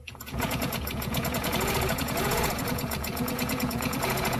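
Quilting machine starting up about half a second in and then running steadily, its needle stitching rapidly as the quilt is guided along an acrylic ruler against the ruler foot.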